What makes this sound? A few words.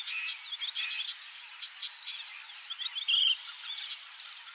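insects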